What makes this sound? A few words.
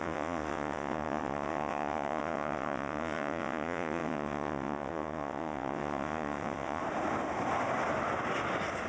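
freight train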